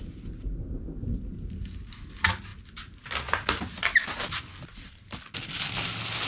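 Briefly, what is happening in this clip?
A large cardboard box holding a heavy steel electrical enclosure being tipped and shifted about: low rumbling and scraping of the cardboard, with several sharp knocks.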